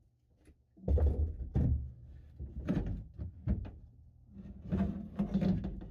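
Car sunroof assembly being worked loose and pulled down out of the roof: a run of clunks and rattles of metal and plastic, heaviest about a second in, then a burst of knocks and scraping as the panel comes free.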